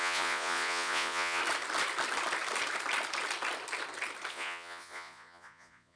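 Audience applauding, loud and dense, then fading out over the last two seconds. A single thump comes right at the end.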